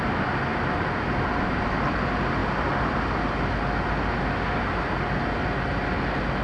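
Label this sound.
jet engine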